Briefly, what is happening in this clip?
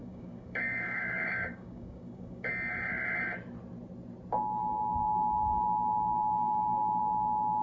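Emergency Alert System test broadcast heard from a TV's speakers.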